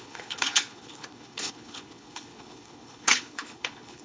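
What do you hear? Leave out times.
Irregular metallic clicks, taps and light scrapes from hands working a sheet-metal floppy drive bracket inside an open Macintosh SE/30 case.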